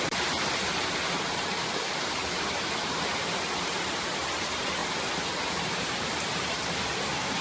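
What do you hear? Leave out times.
Heavy rain pouring down, with runoff water rushing through the flooded street: a steady, unbroken hiss.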